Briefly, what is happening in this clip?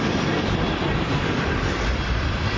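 A freight train's tank cars and covered hopper cars rolling steadily past, with the wheels clattering over the rails.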